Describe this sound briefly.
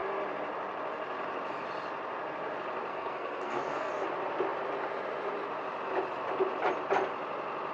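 John Deere 410 backhoe's engine running steadily, just above idle, while the hydraulics work the boom and bucket digging a trench.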